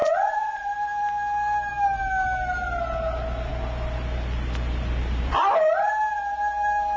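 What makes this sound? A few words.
dog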